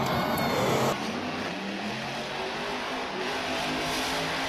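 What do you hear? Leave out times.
Monster truck's supercharged engine revving up and down again and again.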